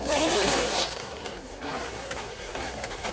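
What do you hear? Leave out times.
Chevrolet Corvette's V8 revving hard in a burnout and doughnuts, its rear tyres spinning on the asphalt.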